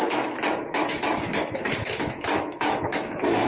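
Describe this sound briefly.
Several hammers knocking irregularly on wooden planks.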